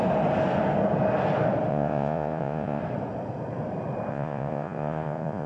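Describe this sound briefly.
Tupolev Tu-134UBL jet on landing approach, its two rear-mounted turbofan engines giving a broad rumbling jet noise that grows steadily louder. Over it a high engine whine slowly drops in pitch as the jet passes.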